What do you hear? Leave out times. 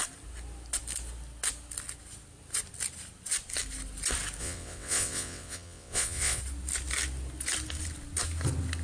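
Machete blade cutting and shaving the tough husk sheaths off a bamboo shoot.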